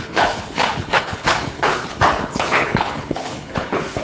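Footsteps on a hard floor: sharp, even steps at a quick steady pace of nearly three a second.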